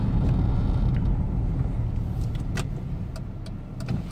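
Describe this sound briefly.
A 2003 Chevy TrailBlazer's 4.2-litre inline-six engine and road noise, heard from inside the cabin as the SUV pulls away and drives slowly.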